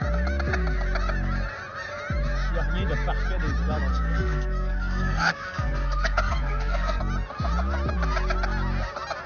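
A large flock of Canada geese honking in flight overhead, many calls overlapping into a continuous din.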